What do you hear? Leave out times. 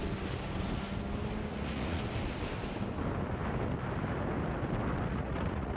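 Snowmobile engine running under way, its pitch rising and falling with the throttle, over a steady rush of wind and track noise.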